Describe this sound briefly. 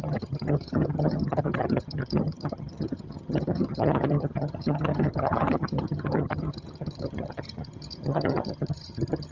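Water splashing and sloshing in irregular surges.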